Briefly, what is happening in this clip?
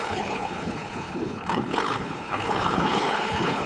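Kubota M6040SU tractor's diesel engine working hard under load while the tractor is bogged in the deep mud and water of a flooded paddy; its loudness rises and falls, with several short knocks.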